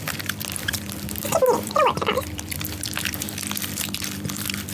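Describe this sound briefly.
Freshly borax-activated school-glue slime being kneaded by hand in a ceramic bowl.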